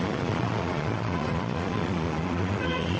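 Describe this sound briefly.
Steady noise of road traffic from passing vehicles.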